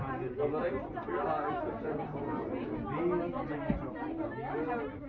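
Several people's voices talking over one another in lively chatter.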